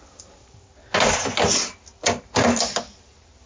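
Metal grease filters being fitted back into a cooker hood: a series of sharp clicks and clacks, several in quick succession between about a half and two and a half seconds in.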